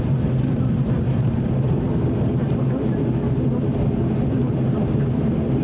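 Cabin noise of an ATR 42-600 turboprop beside the engine: the Pratt & Whitney PW127 engine and propeller running with a steady low drone, as the aircraft rolls out on the runway after landing.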